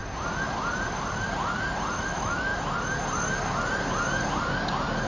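A siren sounding in a fast repeating rising sweep, about three sweeps a second, over a steady background of highway traffic.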